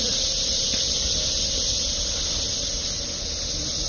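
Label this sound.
insects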